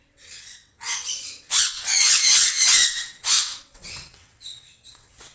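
Sun conures giving a run of harsh, shrill screeching calls in short bursts, loudest and most continuous about one and a half to three and a half seconds in.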